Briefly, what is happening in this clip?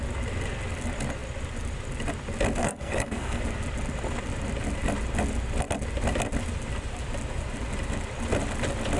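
Motorcycle engine running steadily while riding over a rough road, with frequent short knocks and rattles from the bumps.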